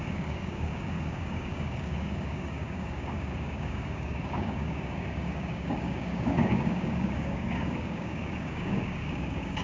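Heavy diesel engines of a crawler excavator and a loaded dump truck running steadily, with a brief louder clatter about six and a half seconds in.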